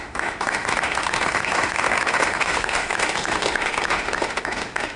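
An audience applauding, with many sharp, closely spaced claps and some very near ones standing out; the applause dies away near the end.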